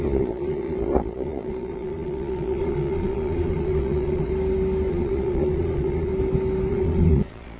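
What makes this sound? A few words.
boat engine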